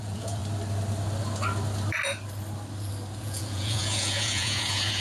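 Chicken broth poured from a glass jar into a hot frying pan of rice and mushrooms, hissing as it hits the pan from about three and a half seconds in, over a steady low hum. A brief sharp sound about one and a half seconds in.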